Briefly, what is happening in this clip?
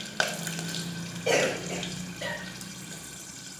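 Marinated soya chunks deep-frying in hot oil.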